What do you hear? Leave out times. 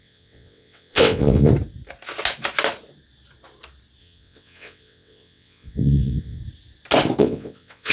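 Plastic toy dart blasters being handled and worked: irregular sharp plastic clicks and clacks, some with duller knocks, spaced out with short quiet gaps.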